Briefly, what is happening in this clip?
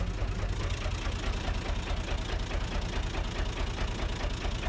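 UTB 445 tractor's diesel engine running steadily, with a fast, even beat.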